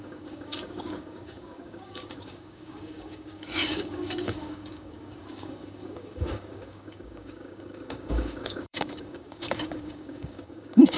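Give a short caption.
Metal fork and spoon stirring and scraping in a paper cup of instant bakso aci soup, with small clinks and scattered eating sounds.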